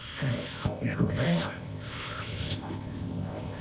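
Sawdust being cleared off a freshly CNC-routed melamine-faced board, heard as three hissing, swishing bursts.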